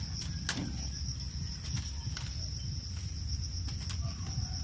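Steady high-pitched insect trilling, with a few sharp clicks of dry bamboo strips knocking and bending as they are woven into a basket. The loudest click comes just under a second in.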